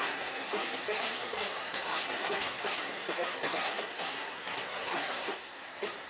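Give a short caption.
Garib Rath express coaches rolling past at close range, their wheels clicking steadily over the rail joints over a continuous rumble.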